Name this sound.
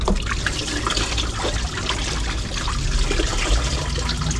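draining fluid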